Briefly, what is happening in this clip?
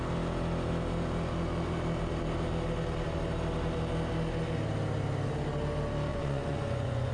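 Suzuki KingQuad 400 ASI ATV's single-cylinder engine running under way.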